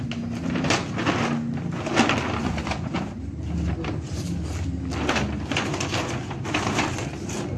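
Paper shopping bag and plastic-wrapped clothing package rustling and crinkling as they are handled, in irregular short crackles. The loudest come about a second in, just after two seconds, and several between five and seven seconds.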